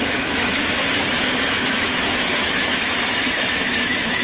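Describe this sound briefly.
A diesel locomotive hauling passenger coaches passes by.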